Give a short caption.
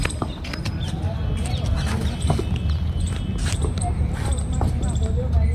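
Open-air ambience of a street cricket game: a steady low rumble on the microphone, a few sharp knocks.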